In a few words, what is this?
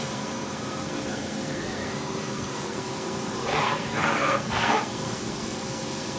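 machinery hum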